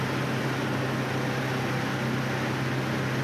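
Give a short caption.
Sawdust grinding plant running: a steady, loud mechanical hum with a constant rushing whir over it, unchanging throughout.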